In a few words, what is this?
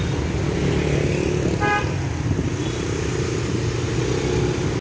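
street traffic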